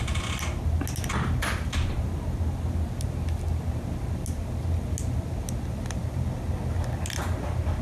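Scattered faint clicks and ticks of fingers handling and bending a thin metal eyeglass frame at the bridge, over a steady low hum.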